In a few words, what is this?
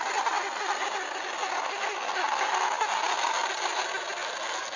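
toy excavator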